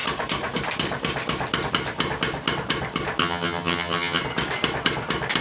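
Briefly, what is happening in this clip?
Power hammer pounding red-hot steel in rapid, even blows, over a steady hum.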